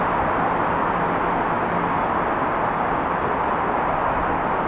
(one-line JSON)
{"date": "2020-03-27 15:25:00", "description": "A rare occasion to witness a Friday afternoon with the entire Commercial Court empty. This popular location usually gathers groups of locals and tourists to a begin their weekend festivities. Even looking into some of the bars, they still had their St. Patrick decorations up.", "latitude": "54.60", "longitude": "-5.93", "altitude": "6", "timezone": "Europe/London"}